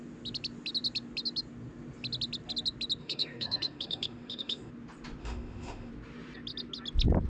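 Serama bantam chick peeping: runs of quick, short, high-pitched cheeps, several to a run, with brief gaps between. Near the end comes a single loud low thump.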